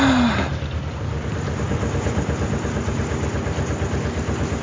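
A narrowboat's diesel engine running steadily with an even low beat as the hull pushes through thin sheet ice. A short rasping burst comes right at the start.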